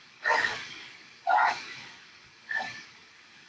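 A woman's short, forceful exhalations, about one a second, in time with her reps of a dumbbell clean and press.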